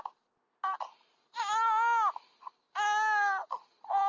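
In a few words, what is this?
baby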